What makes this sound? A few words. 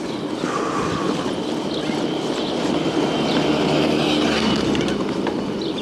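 car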